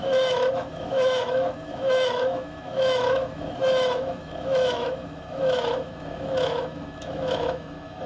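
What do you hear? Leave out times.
Bridgeport milling machine taking a cut in 4140 steel with a 3/16-inch disc cutter, workpiece held in a dividing head.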